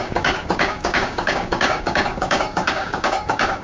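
Foot-pedal pump of an Abba Sky Lift hydraulic motorcycle lift being worked, a steady run of clicks about three a second as each pedal stroke raises the lift.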